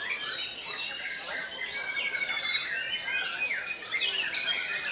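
Many caged songbirds singing loudly at once in a dense, overlapping chorus of varied whistles, trills, chirps and fast rattling notes.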